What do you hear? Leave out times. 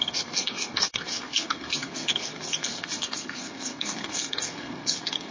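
Aerosol can of clear matte spray finish being shaken.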